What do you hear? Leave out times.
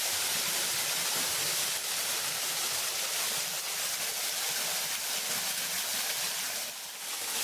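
Small waterfall running and spattering through its partly frozen ice curtain, a steady hiss of falling water.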